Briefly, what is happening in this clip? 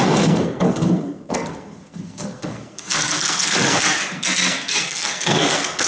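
Demolition of wood wall framing: a steel pry bar wrenching the header and boards loose.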